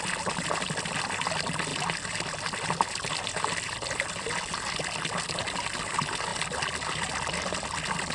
Mosebacke Torg, Fontänen 1m
The Fountain 1m at Mosebacke Torg for World Listening Day.